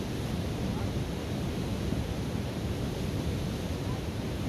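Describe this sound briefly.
River rapids rushing steadily, a constant wash of white water, with wind buffeting the microphone.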